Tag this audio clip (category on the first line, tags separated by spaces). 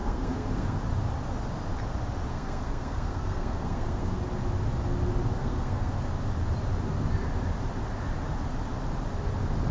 Soundscapes > Nature
alice-holt-forest artistic-intervention field-recording natural-soundscape nature phenological-recording sound-installation weather-data